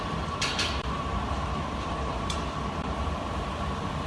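Steady roar of a glass studio's gas-fired glory hole and blowers, with a steady high hum over it and a few light clicks near the start and in the middle.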